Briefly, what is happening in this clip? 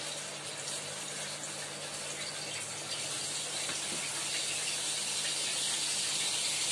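A watery onion, tomato and green chilli paste hitting hot oil in a kadai, sizzling hard as its water meets the oil.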